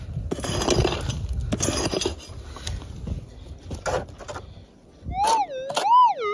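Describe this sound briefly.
Gold prospecting metal detector's target tone.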